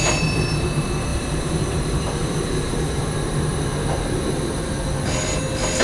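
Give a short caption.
SGM Sprinter electric train running along the track, heard from the driver's cab, with a steady low rumble.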